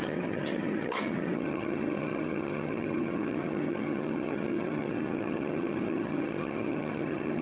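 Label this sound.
metalworking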